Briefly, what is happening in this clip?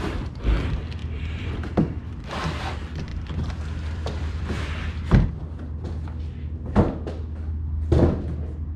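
A cardboard box holding a new car AC condenser being handled: the cardboard lid and flaps rustle and scrape, with about five dull knocks as the box and the part inside are shifted.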